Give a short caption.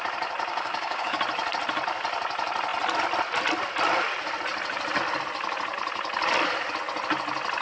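BMW R100GS Paris-Dakar's air-cooled flat-twin engine running steadily.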